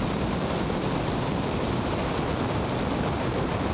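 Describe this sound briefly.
Loud, steady rush of air over the microphone of a small camera riding aboard an RC model glider in flight, with the top of the hiss dipping briefly a few times.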